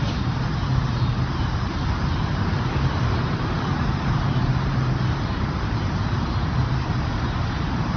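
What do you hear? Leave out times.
Steady outdoor traffic noise: an even hiss with a low engine-like hum that comes and goes.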